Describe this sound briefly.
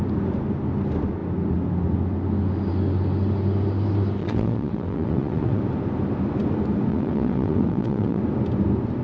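Hyundai Kona N's 2.0-litre turbocharged four-cylinder engine running while the car is driven, its note holding steady for stretches and shifting in pitch several times as the revs change, over steady road and tyre noise.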